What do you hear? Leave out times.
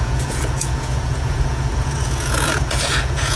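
Scissors cutting scrapbook paper: a series of snips and blade clicks.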